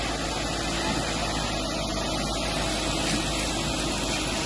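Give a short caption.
Farm tractor's diesel engine running hard under load, hauling a trolley heavily loaded with sugarcane. The engine note is steady.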